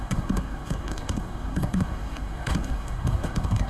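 Typing on a computer keyboard: a quick, irregular run of key clicks, with one sharper, louder keystroke about two-thirds of the way through.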